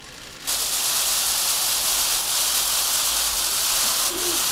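Steady room noise of a press-conference hall: an even hiss with a low rumble, starting just under half a second in.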